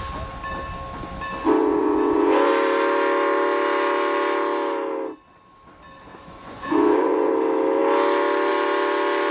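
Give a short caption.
Southern Pacific six-chime steam whistle on Norfolk & Western 4-8-0 No. 475, sounding a chord of several notes at once.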